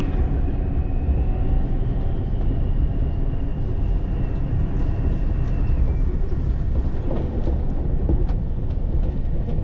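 A bus driving on a rough unpaved road, heard from inside: a steady low rumble of engine and tyres with scattered knocks and rattles from the bodywork. A thin high whine runs through the first half and stops about five and a half seconds in.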